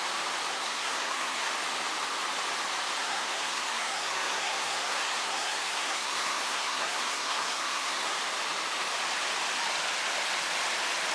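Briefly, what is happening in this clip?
Fast-flowing stream rushing over rocks below a small waterfall, a steady, unbroken rush of water.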